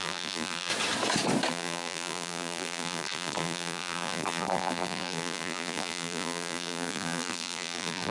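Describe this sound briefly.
Pages of a Moleskine sketchbook being turned by hand.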